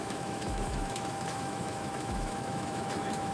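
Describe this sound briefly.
OVS-25 grain cleaning machine running on a test run after its intake-auger bearings and drive-rod springs were replaced.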